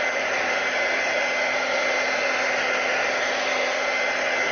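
Hand-held hair dryer blowing steadily with a thin high whine in its rush of air, drying wet acrylic paint.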